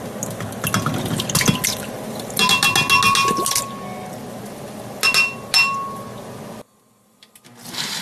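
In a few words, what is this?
blender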